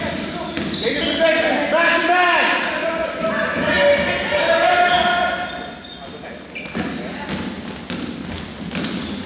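Basketball being played on a gym's hardwood court, with short arching squeaks of basketball shoes and players' shouts through the first half. In the second half come repeated thuds of a bouncing ball and running feet, in a large hall.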